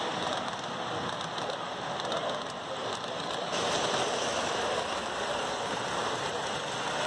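Model trains running on a layout's track: a steady rushing rumble of wheels and motors, a little louder from about three and a half seconds in.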